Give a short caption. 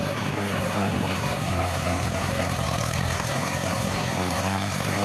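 Heavy diesel machinery engine running steadily.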